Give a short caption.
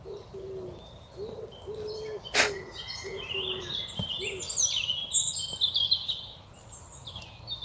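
Songbirds singing in the trees, a steady stream of high chirps and trills, with louder phrases now and then, and a few faint knocks.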